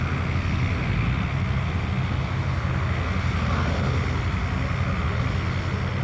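Distant turboprop engine of a Zlin Z-137T Agro Turbo crop-dusting plane droning steadily in flight, mixed with wind rumbling on the microphone.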